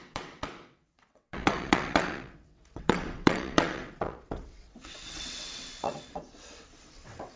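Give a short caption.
Woodworking on a walnut slab.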